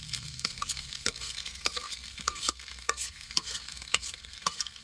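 A metal spoon scraping and clicking against a stainless steel pan as cooked rice is pushed out into a cast-iron skillet of vegetables. A steady sizzle from the hot skillet runs underneath.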